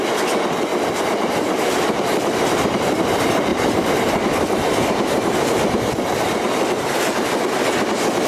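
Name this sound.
freight train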